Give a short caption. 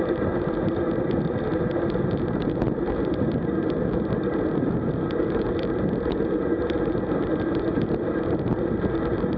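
Steady wind and road noise on the camera of a road bike riding at about 40 km/h, with small clicks and rattles from bumps in the road.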